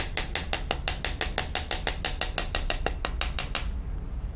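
Rapid, even tapping of a red plastic mesh sieve as flour is sifted through it, about seven light clicks a second, stopping about four seconds in.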